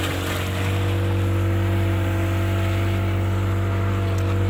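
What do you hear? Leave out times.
Motorboat engine running at a steady pitch, with water splashing against the bow as the boat moves.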